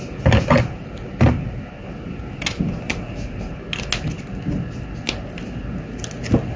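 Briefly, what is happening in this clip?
Plastic markers being handled as a set is searched for another colour: scattered light clicks and clacks.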